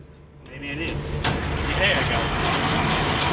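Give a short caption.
Semi-trailer landing-gear crank.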